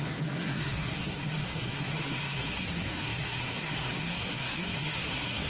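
Desktop PC cooling fans running steadily: the power supply fan, CPU cooler fan and graphics card fan together, an even whirr with a low hum underneath.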